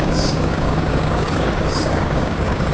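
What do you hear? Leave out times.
Westland Sea King helicopter's main rotor and twin turbines running as it flies a low display, a steady loud rush with a constant low hum.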